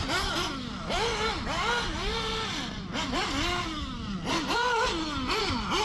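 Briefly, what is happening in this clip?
Nitro RC buggy's Ninja B21 two-stroke glow engine running on its first run, revving up and dropping back over and over as the throttle is worked, its pitch rising and falling with each burst.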